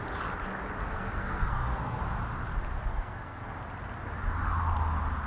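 Steady rush of a flowing river, with wind buffeting the microphone in low rumbling gusts that swell about four to five seconds in.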